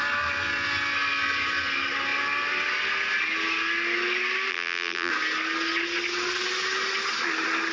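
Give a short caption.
Kawasaki Z750 inline-four engine pulling hard on the track.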